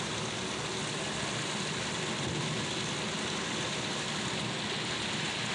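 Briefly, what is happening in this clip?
Water from a stepped stone fountain running down its ledges and splashing into the pool, a steady, even wash of sound.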